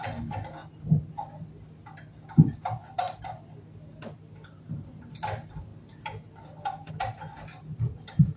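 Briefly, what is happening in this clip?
Irregular small clicks and clinks of glass light shades being handled and fitted onto a ceiling fan's light kit, with a faint steady hum underneath.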